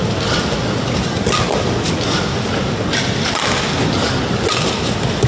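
Badminton rally: rackets striking the shuttlecock with a few sharp, short cracks about a second or more apart, the first about a second in, over steady hall noise.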